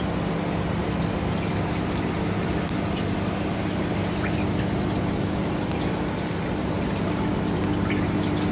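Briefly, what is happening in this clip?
Water pouring and splashing steadily into a reef aquarium's sump refugium from a pipe.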